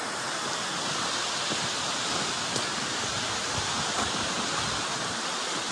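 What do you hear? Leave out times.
Steady rush of falling water from a waterfall, an even hiss with a few faint ticks.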